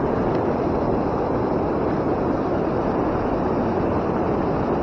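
Steady, even rush of water pouring over a low, wide waterfall close by.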